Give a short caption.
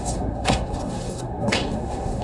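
Tarot deck being shuffled by hand, the cards brushing softly between the hands.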